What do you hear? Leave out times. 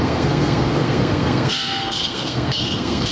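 Steady, loud background din of a busy street food stall: a continuous traffic-like engine rumble, with patches of hissing noise coming and going.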